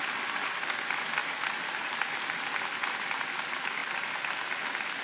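A large audience applauding steadily, many hands clapping at once.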